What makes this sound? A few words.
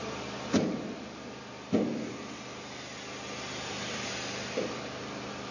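construction work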